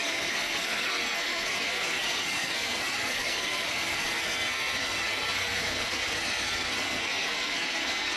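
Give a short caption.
Vertical sawmill band saw running and cutting lengthwise through a large log: a steady, even blade-in-wood noise with a high tone running through it and the machine's running beneath.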